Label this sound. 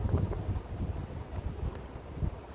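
wind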